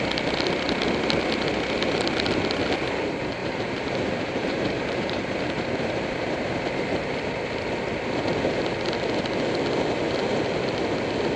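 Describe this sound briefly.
Steady wind rush and road noise on a motorcycle-mounted camera at road speed, with the motorcycle's engine running underneath.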